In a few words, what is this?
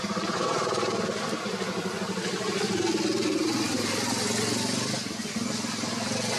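vehicle engine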